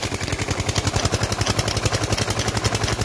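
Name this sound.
diesel engine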